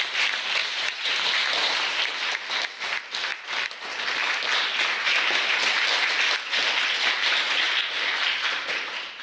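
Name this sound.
audience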